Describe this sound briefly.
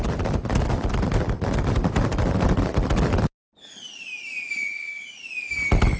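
Fireworks going off in a dense, rapid barrage of crackles and bangs.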